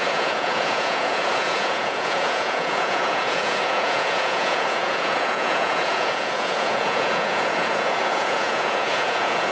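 Hand-held propane torch burning with a steady hissing flame, heating the bowl of a steel spoon held in it.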